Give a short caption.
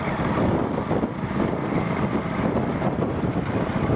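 Steady vehicle engine running, with wind noise on the microphone.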